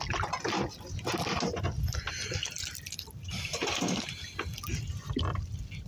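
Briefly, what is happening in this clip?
Water splashing and dripping, with irregular knocks and rustles, as a wet fishing net and its catch are handled in a small boat.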